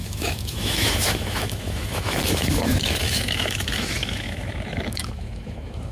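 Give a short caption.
Footsteps and rustling, scraping handling noise.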